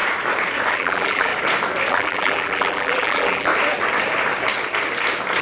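Audience applauding: many hands clapping at an even level.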